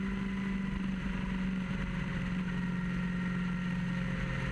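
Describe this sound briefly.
Vehicle engine running at road speed under a steady haze of tyre and wind noise.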